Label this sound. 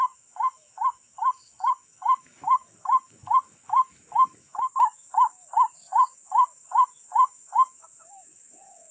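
bird call lure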